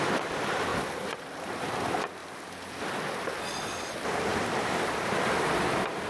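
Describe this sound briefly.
Steady surf and wind noise on the microphone, with a few sharp knocks of a knife on a wooden cutting board as vegetables are chopped.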